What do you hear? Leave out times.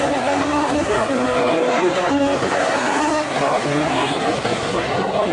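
Several rallycross cars racing, their engines revving up and down through gear changes.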